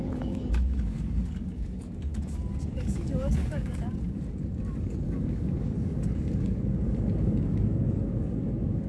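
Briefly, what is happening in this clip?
Airliner cabin noise during landing: a steady engine and airflow rumble heard from inside the cabin.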